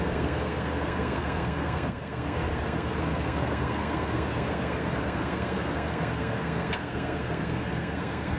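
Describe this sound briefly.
Cincinnati mechanical plate shear running with its electric drive motor and flywheel turning: a loud, steady machine hum.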